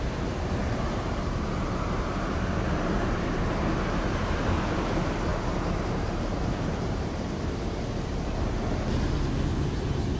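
Steady low rumble under an even haze of noise, unchanging throughout, with no distinct events.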